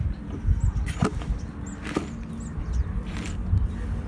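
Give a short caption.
Hands working soil mix into a plant pot: irregular knocks, scrapes and rustles of the mix and the pot.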